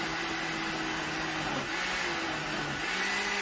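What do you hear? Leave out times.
Countertop blender running, grinding a thick mixture of stewed chiles and onions into sauce. Its motor pitch drops and climbs back several times as it works.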